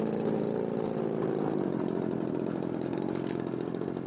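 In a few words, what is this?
model aircraft engine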